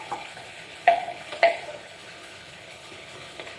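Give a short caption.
Ground meat in enchilada sauce sizzling softly in a frying pan while a spoon scrapes canned chili out of a tin can into it, with about five sharp, briefly ringing knocks of spoon on can and pan.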